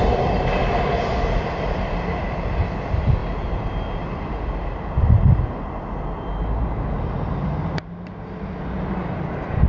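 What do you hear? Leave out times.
Class 158 diesel multiple unit passing along the main line.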